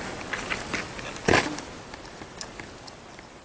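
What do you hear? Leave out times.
Scattered crunching and clicking of handling noise on loose gravel.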